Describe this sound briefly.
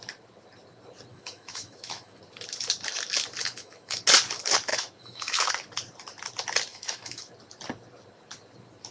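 Foil trading-card pack wrappers crinkling and tearing as packs are ripped open by hand, in short irregular bursts with a few quiet stretches between.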